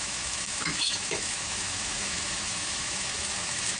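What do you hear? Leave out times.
Sliced meat and onions in tomato sauce sizzling in a paper-lined pot while being stirred with chopsticks.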